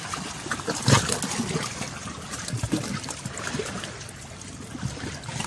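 Shallow seawater lapping and trickling against a rock, with small splashes from wading; a louder splash about half a second in.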